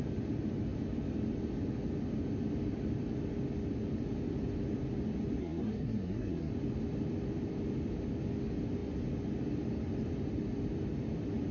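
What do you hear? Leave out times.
Airliner cabin noise heard from a window seat in flight: a loud, steady rumble of engines and airflow with a constant hum running through it.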